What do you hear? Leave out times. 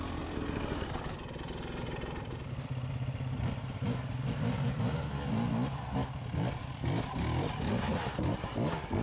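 KTM 300 XC-W two-stroke single-cylinder engine revving up and down in short bursts while climbing a rocky trail.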